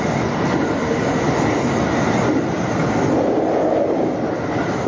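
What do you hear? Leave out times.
JR West 225 series electric train running at speed between stations, with steady rolling noise from the wheels on the rails.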